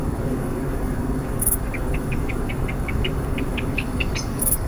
Weimar, Germania - insects belvedere
(binaural recording, use headphones)